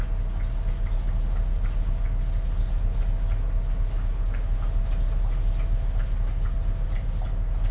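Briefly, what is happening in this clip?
Dog lapping water from a metal bowl, small wet ticks over the steady low rumble and hum of the ferry's engines.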